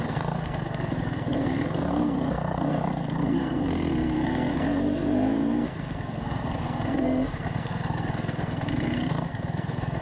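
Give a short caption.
Motorcycle engine running under way, its note shifting up and down with the throttle.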